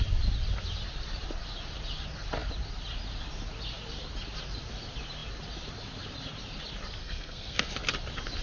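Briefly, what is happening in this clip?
Birds calling and chirping over a steady outdoor background.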